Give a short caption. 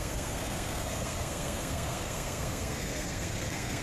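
Muddy floodwater rushing and pouring as one steady, unbroken noise.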